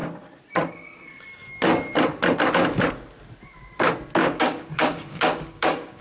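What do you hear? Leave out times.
Repeated hammer blows on the metal steering-wheel hub of a UTB 650 tractor, each with a short metallic ring.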